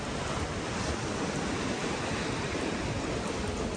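Steady rushing noise of sea surf along the shore, with wind buffeting the microphone.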